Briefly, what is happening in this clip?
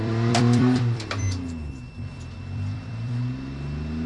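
Truck engine revving hard in long rising and falling surges as its wheels spin in place, the truck stuck on the railroad tracks.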